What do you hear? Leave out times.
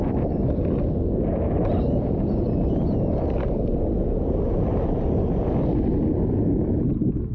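Wind buffeting the action camera's microphone in paraglider flight.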